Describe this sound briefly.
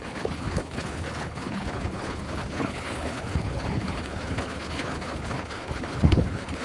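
Rain starting to fall: scattered drops ticking against a steady hiss.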